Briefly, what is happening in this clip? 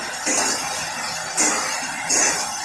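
Spatula knocking and scraping against a metal kadai while stirring frying potatoes.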